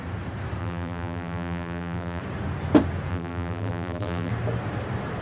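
Garden ambience: a few scattered bird chirps over a steady low hum, with a single sharp tap about two and a half seconds in.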